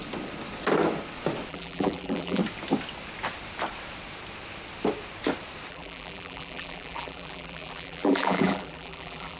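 Scattered knocks and clatters of objects: one louder knock about half a second in, a quick run of smaller ones after it, two sharp clicks near the middle, and a louder, longer clatter near the end.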